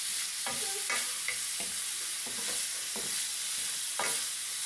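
Bean-sprout and vegetable stir-fry sizzling in a frying pan while being stirred and tossed with a wooden spoon: a steady sizzle with irregular scrapes and taps of the spoon against the pan.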